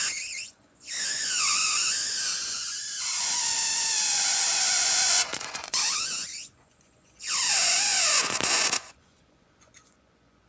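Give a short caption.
High-voltage arc from a homemade flyback-transformer generator: a loud buzzing hiss with a whine that wavers and slides in pitch.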